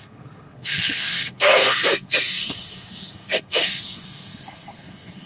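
Preval spray gun hissing in about five short bursts of varying length as it sprays light coats of leather dye.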